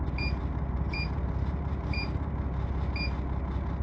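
Four short, high beeps about a second apart from a Tecnomotor Raster 3S diagnostic scanner as its keys are pressed to scroll down the live readings. Under them runs the steady low drone of the Mercedes-Benz O 500's diesel engine idling at about 655 rpm.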